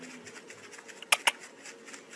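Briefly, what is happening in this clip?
Two husky puppies.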